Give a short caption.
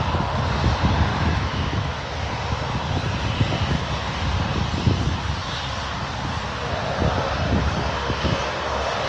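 Jet airliner's engines running steadily as it moves slowly along the ground.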